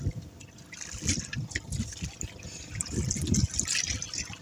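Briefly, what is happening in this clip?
Choppy sea water splashing and lapping against a small wooden outrigger boat.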